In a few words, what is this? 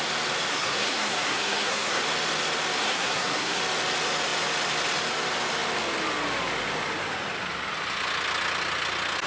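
tractor engine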